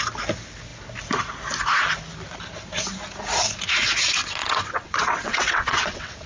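Glossy pages of a hardcover book being turned by hand: a series of short papery swishes and rustles, with small taps as the pages settle.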